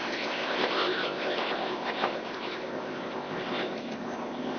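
Engines of a formation of light aircraft flying over: a loud, steady drone.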